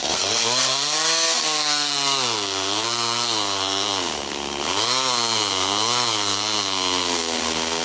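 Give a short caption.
Homelite XL-12 two-stroke chainsaw cutting through a white oak log. Its engine pitch dips each time the chain bites into the wood and climbs back as it frees up, over and over.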